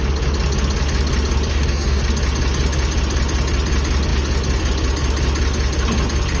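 Massey Ferguson 35 tractor engine running steadily.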